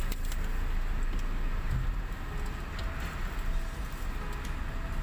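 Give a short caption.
Loud, steady low rumble of a ferry's car deck under way, with no distinct events standing out.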